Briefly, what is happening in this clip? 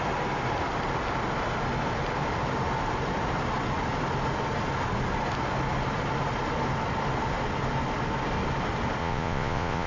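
Steady tyre and engine noise of a moving car, heard from inside the cabin.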